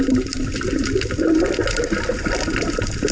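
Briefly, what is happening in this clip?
Underwater sound from a GoPro held below the surface over a coral reef: a steady, muffled water rush dotted with many small sharp clicks and crackles.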